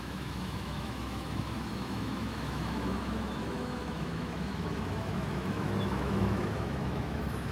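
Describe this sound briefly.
Busy street traffic.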